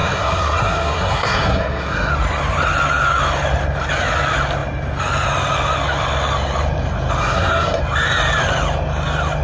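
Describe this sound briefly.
RC bulldozer's drive motors and gearing whining, rising and falling in pitch as it crawls and pushes on loose gravel.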